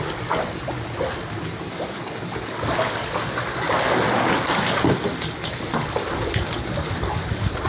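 Pond water sloshing and splashing as two men wade through a shallow concrete catfish pond and drag a seine net through it, swelling about two and a half to three and a half seconds in.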